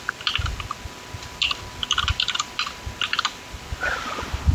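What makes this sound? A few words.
keyboard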